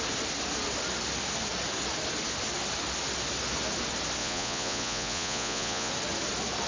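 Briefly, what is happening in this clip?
A tall indoor waterfall, water pouring in sheets down a tiered wall into a pool, giving a steady, even rush of falling water.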